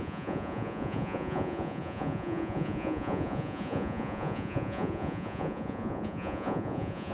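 Paddle steamer Waverley's 1946 Rankin & Blackmore triple-expansion steam engine running under way, its connecting rods, crossheads and valve gear clanking and knocking in a steady rhythm.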